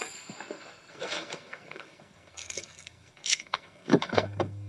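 Soft footsteps and small clicks, then a few sharp metallic clicks at about three and a half to four seconds. A steady low electric hum from a wall-mounted security keypad panel starts just after them.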